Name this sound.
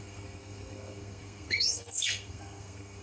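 monkey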